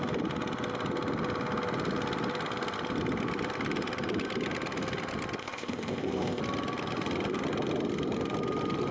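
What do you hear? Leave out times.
Kubota two-wheel walking tractor's single-cylinder diesel engine running under load as it hauls a loaded trailer through deep mud. The engine speed drifts up and down slightly.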